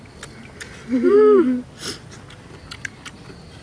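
A child's short drawn-out vocal sound of enjoyment, rising then falling in pitch, about a second in, amid faint clicks of chewing and lip-smacking on papaya.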